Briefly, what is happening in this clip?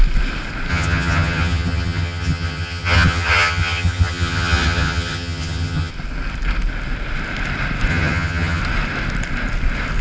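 Wind buffeting the microphone of a camera moving down a ski slope, over a steady hiss of sliding on snow. There are occasional thumps.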